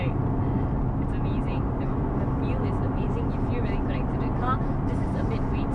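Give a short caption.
Aston Martin DB11's 4.0-litre twin-turbo V8 heard from inside the cabin, running steadily at cruise.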